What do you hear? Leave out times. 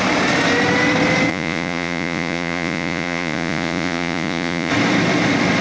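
Truck engine running to power its mounted hydraulic crane, with a whine that rises and falls in pitch several times as the crane boom lifts the load.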